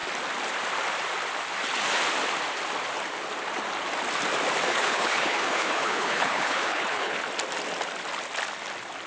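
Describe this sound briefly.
Small sea waves washing in over rocks and a pebbly shore, a steady hiss of surf that swells and ebbs.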